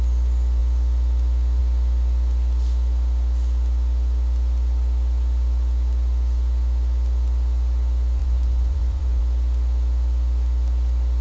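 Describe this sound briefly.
Steady electrical mains hum, a loud low buzz with a row of higher overtones, unchanging throughout.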